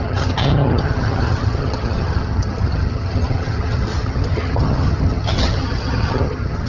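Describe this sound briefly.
Steady low hum and rumble inside a railway passenger coach, with a few scattered knocks and clunks.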